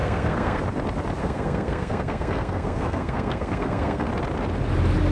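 Wind buffeting the microphone over the running engine of an inflatable rescue boat under way on the water. The low engine rumble grows louder about four and a half seconds in.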